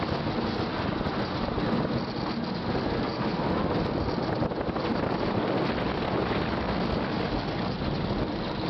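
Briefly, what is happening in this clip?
AlpinaBahn roller coaster train running at speed on its steel track: a loud, steady rush of wind buffeting the microphone over the rumble of the wheels.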